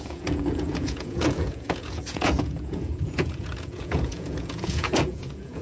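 Sharp knocks and clicks from handling the plastic body of a top-loading washing machine, about one a second, over a steady low hum.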